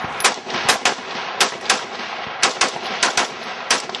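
Rifle fitted with a compensator firing a rapid string of about ten shots, several in quick pairs, each a sharp crack.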